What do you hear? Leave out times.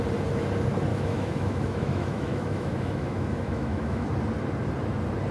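Steady low rumble of city motor traffic and engines, continuous and even, with no single vehicle standing out.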